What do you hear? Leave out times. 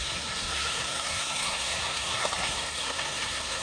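Chicken pieces frying in hot oil in a metal cauldron over a wood fire.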